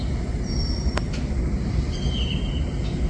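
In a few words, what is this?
freight train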